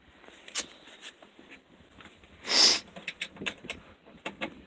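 Scattered small clicks and knocks of hands handling metal parts in a tractor cab, with one louder short rushing noise near the middle.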